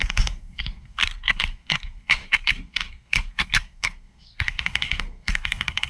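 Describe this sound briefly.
Typing on a stock Akko ACR TOP 75 acrylic mechanical keyboard with Akko Crystal Wine Red switches and MDA-profile keycaps.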